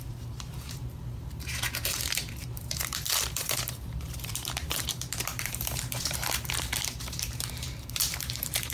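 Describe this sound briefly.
Foil wrapper of a Pokémon card booster pack crinkling and tearing as it is opened by hand, in several spells of crackling.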